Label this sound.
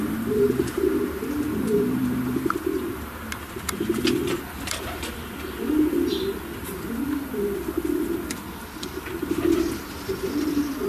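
pigeon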